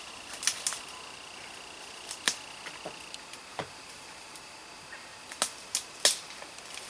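Scattered sharp knocks and snaps of wood, a dozen or so at uneven intervals, over a faint outdoor hiss.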